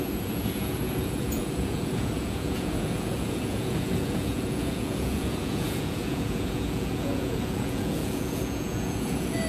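Steady hum and rush inside a stationary C751B metro car with its doors open at the platform, from the train's running equipment and air-conditioning. A few steady tones start near the end.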